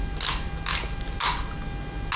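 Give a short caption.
The adjustment knob of an iKape KB3 manual coffee grinder being screwed on clockwise by hand, with its stepped grind setting clicking.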